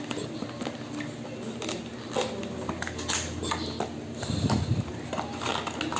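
Handling noise from a small cardboard product box being turned over and its end flap opened over bubble wrap: scattered light clicks and rustles, with one sharper click about two and a half seconds in and a patch of rubbing noise near the end.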